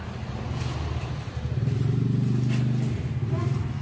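Car engine running at a steady idle, its hum growing louder for about a second near the middle.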